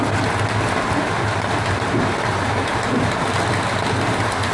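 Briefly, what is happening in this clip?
Foil-wrapped tilapia sizzling over a gas burner flame: a steady hiss with scattered small crackles and pops, over a steady low hum.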